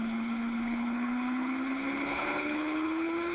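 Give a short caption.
Motorcycle engine heard from a camera on the bike, running at a fairly steady note that eases and rises gently for most of the time.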